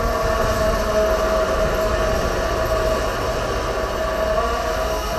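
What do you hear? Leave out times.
Lifting crane running under load, its diesel engine rumbling low under a steady whine from the hoist winch as it holds the heavy excavator.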